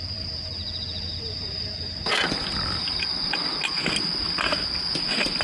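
Crickets chirring steadily in the night. About two and a half seconds in there is a loud knock, then a run of light metallic clicks and taps from a gas canister being screwed onto a camping stove head.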